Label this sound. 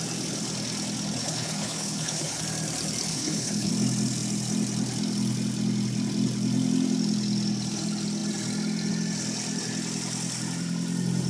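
car engine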